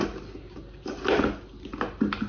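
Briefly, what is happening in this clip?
Plastic clicks and knocks from handling a hand blender's chopper bowl as its black lid is fitted and pressed into place.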